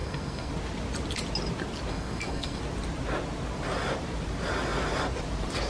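Someone eating hot dumpling soup with a spoon: chewing, a few light clicks of a metal spoon against a ceramic bowl in the first half, then soft breathy bursts of blowing on the hot soup.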